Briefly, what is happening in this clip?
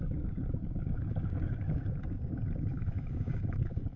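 Scuba diver breathing through a regulator underwater, heard through a camera housing.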